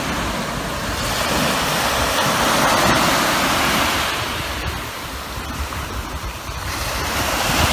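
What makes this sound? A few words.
sea waves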